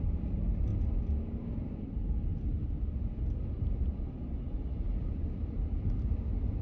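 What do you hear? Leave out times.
Steady low rumble of a car driving on city streets: road and engine noise.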